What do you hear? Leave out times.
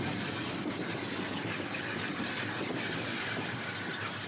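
Steam-hauled passenger train heard from an open carriage window.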